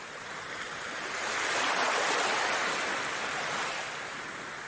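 Ocean surf washing on a beach: a steady rush of waves that swells to its loudest about two seconds in, eases off, and cuts off abruptly near the end.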